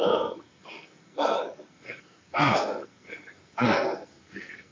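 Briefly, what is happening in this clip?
A man breathing hard and fast, winded after a set of heavy 48 kg kettlebell swings.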